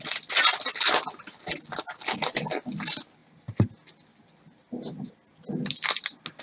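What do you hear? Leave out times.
Trading card pack wrappers tearing and crinkling as hands rip the packs open and pull the cards out, in two bouts with a short pause between.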